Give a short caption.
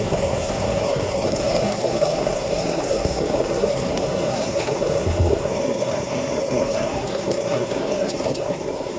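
Flight-deck noise of a BAe ATP turboprop airliner: a steady hiss and hum from its Pratt & Whitney PW126 turboprops, with a held mid-pitched tone.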